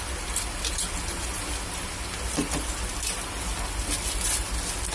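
Horsfield tortoises biting and tearing dandelion leaves and shuffling over wood-chip bedding: faint, scattered crunches and clicks, with one louder knock about two and a half seconds in.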